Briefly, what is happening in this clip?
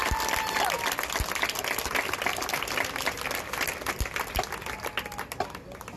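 Audience in the stands applauding.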